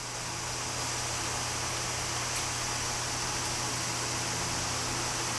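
Steady hiss with a low hum underneath, slowly growing louder, and a single faint click about halfway through.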